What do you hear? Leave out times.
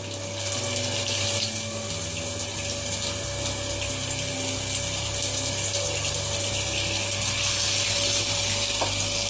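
Rohu fish steaks shallow-frying in hot mustard oil: a steady sizzle with small crackles as the pieces are laid into the pan, over a steady low hum.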